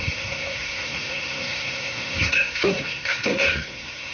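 Milk-and-water mixture with ghee heating to a boil in a kadhai, giving a steady sizzling hiss. A few louder knocks and scrapes against the pan come a little past halfway.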